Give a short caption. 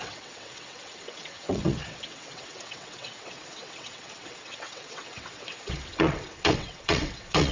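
A hammer nailing rough-sawn wooden planks.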